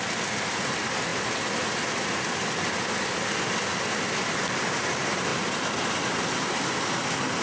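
Heavy hail and rain falling steadily on corrugated metal roofs, a dense, even hiss that holds without a break.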